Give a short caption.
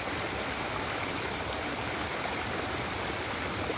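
Small hillside stream, swollen with runoff after days of rain, rushing and gurgling over rocks and branches.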